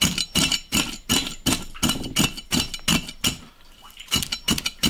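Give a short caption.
A cleaver knocks and scrapes the hard, bony scutes off a sturgeon's back on a wooden chopping block.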